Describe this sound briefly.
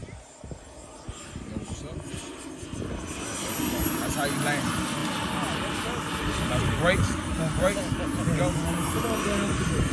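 Small gas-turbine engine of a large radio-controlled jet whining with a rushing exhaust as the model lands and rolls along the runway.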